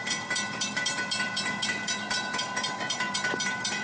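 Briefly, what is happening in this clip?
Railroad grade-crossing warning bell ringing in rapid, regular strokes as the crossing signals flash, warning of an approaching train.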